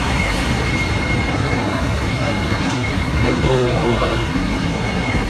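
Truck engines running steadily, with a constant high-pitched whine over the rumble and faint voices in the background.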